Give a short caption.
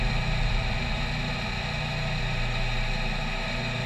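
CNC milling machine cutting an aluminium plate with an end mill on an adaptive clearing toolpath: a steady spindle and cutting whine.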